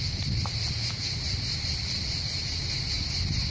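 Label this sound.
insects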